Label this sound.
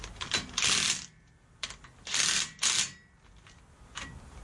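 impact wrench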